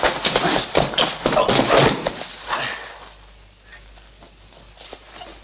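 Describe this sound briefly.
Thuds and scuffling of hand-to-hand practice bouts: feet shuffling and bodies hitting the floor or mats.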